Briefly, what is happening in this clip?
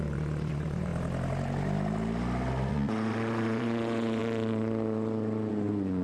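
Toyota Hilux pickup's engine revving hard and holding high revs as the rear wheels spin through donuts in the snow.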